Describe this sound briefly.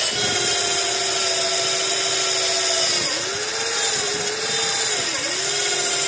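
Heavy electric hand drill boring through a steel truck chassis rail. Its motor whines steadily and sags in pitch each time the bit bites under load.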